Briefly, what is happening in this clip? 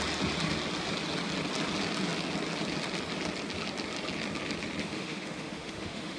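H0-scale model freight train of open wagons running on the layout track: a steady rushing rattle of small metal wheels, scattered with many fine clicks.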